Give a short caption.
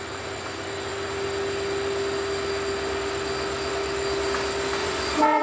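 EMD WDP-4 (GT46PAC) diesel-electric locomotive approaching with a steady engine whine that builds.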